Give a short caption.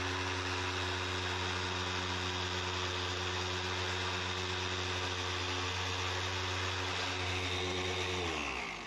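Small cordless polisher running steadily with a foam pad on a plastic headlight lens, its motor holding one even pitch.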